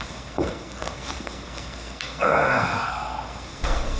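A couple of light taps, then a sharp click about two seconds in, followed by a breathy human sigh that falls in pitch and lasts under a second.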